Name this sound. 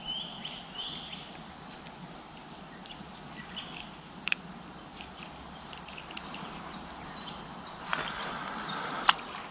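birds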